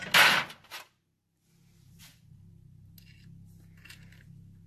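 Hands working the alternator wires through a small fitting in the primary case: a loud, brief rustling burst just after the start, then faint scraping and clicking as the wires are pushed into the fitting.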